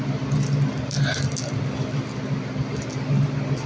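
Close rustling and a short flurry of small clicks about a second in, from a hand moving right by the microphone, over a steady low hum.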